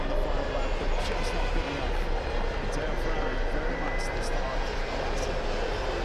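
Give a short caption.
Ducati V21L electric race motorcycles riding slowly past, their motors giving a steady whine that wavers slightly in pitch.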